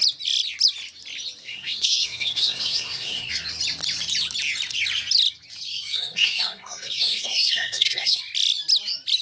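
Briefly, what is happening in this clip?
Black-collared starling (Jalak Hongkong) calling continuously, a dense chatter of harsh squawks and squeaky notes.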